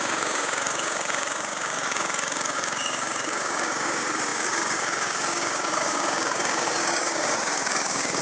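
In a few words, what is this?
snowblower engine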